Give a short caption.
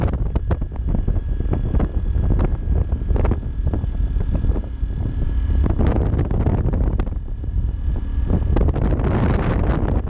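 Wind buffeting the microphone on a moving motorcycle, with the engine running underneath.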